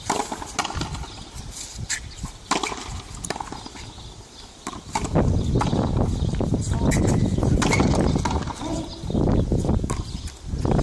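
Frontenis rally: sharp smacks of the ball off the strung rackets and off the concrete fronton wall, irregularly spaced about a second or more apart. A low rushing noise sits under the hits from about five seconds in.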